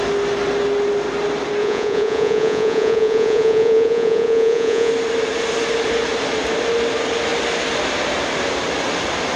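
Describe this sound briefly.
Boeing 777-200ER's Rolls-Royce Trent engines running at taxi power.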